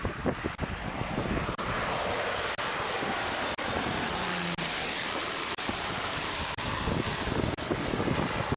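Small single-engine propeller plane passing low overhead on final approach: a loud, steady rushing drone that builds over the first few seconds. About halfway through, a lower tone dips in pitch as it goes by.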